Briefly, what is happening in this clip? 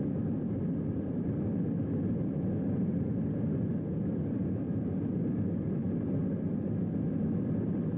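Steady cabin noise inside an Airbus A319 taxiing: the engines run at an even, low setting with a constant deep rumble.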